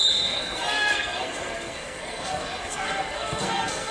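A referee's whistle blows once, briefly, right at the start, sending the wrestlers off from the referee's position. People shout from about a second in, and there is a thump near the end.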